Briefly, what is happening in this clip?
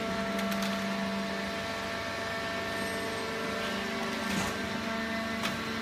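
Fully automatic horizontal hydraulic cardboard baler running, a steady machine drone with several steady tones that shift in pitch, and scattered clicks.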